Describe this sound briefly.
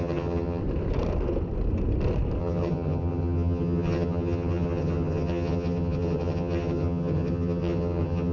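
Loud, continuous rumble of a Vekoma Swinging Turns suspended coaster train running along its track, heard from on board, with a constant clatter of small knocks and wind buffeting the microphone.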